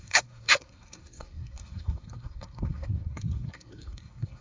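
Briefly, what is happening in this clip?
Gray langurs chewing and handling pomegranates close to the microphone.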